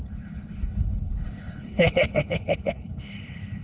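A man's short chuckle of about seven quick voiced pulses, a couple of seconds in, over faint steady hiss.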